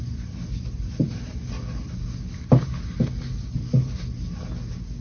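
Terry cloth towel being handled and turned right side out, a faint fabric rustle with four short soft taps, the second and fourth loudest.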